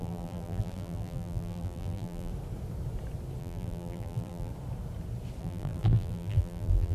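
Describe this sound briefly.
Steady low rumble with a few dull knocks.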